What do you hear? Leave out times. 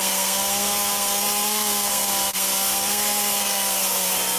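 Stihl MS193 C top-handle two-stroke chainsaw carving into a log at high revs.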